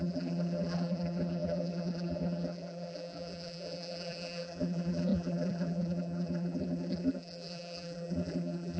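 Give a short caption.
Scuba regulator breathing heard underwater.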